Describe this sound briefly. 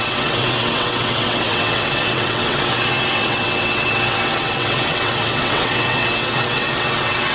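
Table saw running under load as it rips along the edge of a curved plywood lamination fed slowly by hand, a steady cutting noise with wood rubbing.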